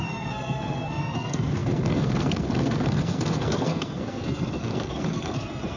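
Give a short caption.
Child's battery-powered ride-on toy car driving: its electric motor and gearbox give a whine that dips and rises with speed over a steady rumble of plastic wheels on the ground.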